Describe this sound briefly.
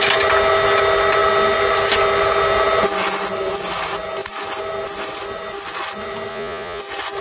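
Stick (arc) welding on steel square tubing.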